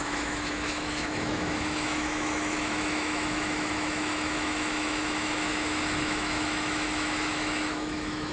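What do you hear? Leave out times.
Hot air rework gun blowing steadily onto a motherboard to desolder a MOSFET: an air hiss over a steady fan hum.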